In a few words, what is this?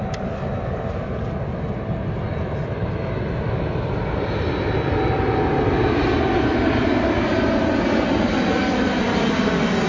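jet airliner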